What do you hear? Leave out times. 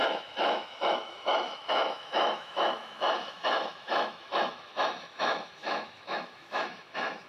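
Gauge 1 (1:32 scale) model steam locomotive chuffing at a steady, even beat, each chuff a short hiss of exhaust.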